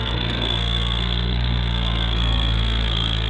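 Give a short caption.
Electric motors and rotors of an Esky Big Lama coaxial RC helicopter running close to the microphone: a steady high whine, shifting slightly in pitch, over a low rotor hum.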